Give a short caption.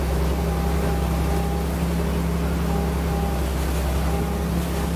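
Wheeled excavator's diesel engine running steadily at working speed while the machine digs and swings its bucket.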